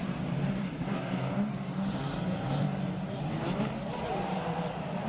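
Several banger racing cars' engines running together, a steady drone whose revs rise and fall as the cars drive and jostle around the track.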